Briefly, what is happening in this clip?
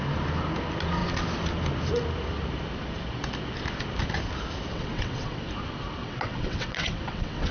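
A deck of oracle cards being shuffled and handled: scattered soft flicks and clicks.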